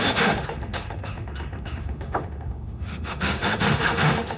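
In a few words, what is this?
knife on wood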